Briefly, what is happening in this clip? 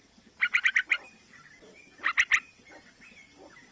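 Young yellow-vented bulbul calling.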